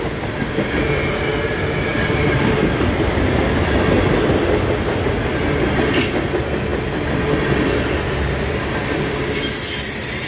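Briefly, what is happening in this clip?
Freight train passing close by: a steady heavy rumble of rolling cars, with high-pitched wheel squeal rising and fading several times.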